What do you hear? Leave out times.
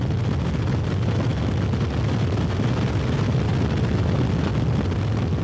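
Steady low rumble of aircraft noise, an even roar with no breaks.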